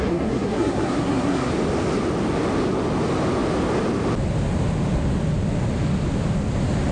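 Steady rush of airflow and wind on the microphone of a camera mounted on a Kitfox light aircraft's wing in flight, its hiss easing slightly about four and a half seconds in.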